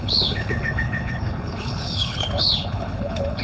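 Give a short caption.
Birds at feeders.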